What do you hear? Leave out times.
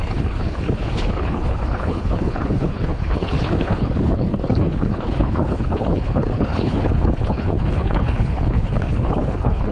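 Wind rushing over the microphone of a camera on a mountain bike descending fast, mixed with the rumble and rattle of the ride over the trail.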